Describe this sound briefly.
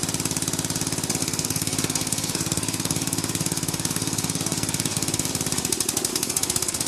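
Snapper rear-engine riding mower's engine running steadily.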